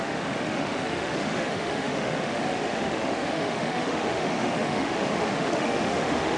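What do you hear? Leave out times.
Ocean surf breaking and washing up a sandy beach.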